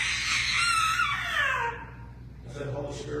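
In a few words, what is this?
voice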